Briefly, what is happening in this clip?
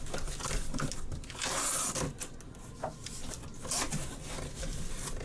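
Cardboard shipping case being handled and opened by hand: irregular knocks and clicks of cardboard.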